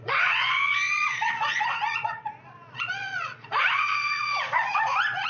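A toddler shrieking with laughter: two long, loud, high-pitched shrieks, the second starting a little before halfway.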